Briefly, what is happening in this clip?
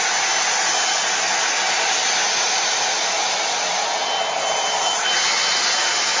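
Plavogue one-step hair dryer brush blowing hot air steadily while drying and styling the hair, with a thin high whine that comes and goes over the rush of air. The sound shifts briefly a few times as the brush works through the hair.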